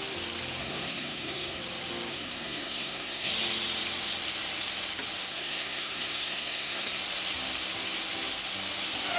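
Pork loin pieces sizzling steadily as they sear in oil in a nonstick frying pan. Just before the end a short tone falling in pitch sounds briefly over the sizzle.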